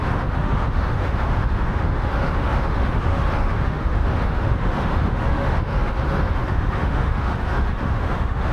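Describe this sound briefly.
Steady road noise of a car being driven: a constant low rumble with a rushing noise above it.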